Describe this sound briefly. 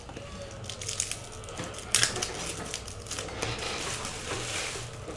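Foil Panini Prizm trading card pack wrappers crinkling and crushing in irregular bursts as packs are opened by hand.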